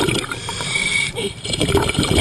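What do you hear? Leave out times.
A diver's underwater breathing.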